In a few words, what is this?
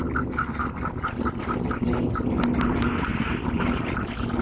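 train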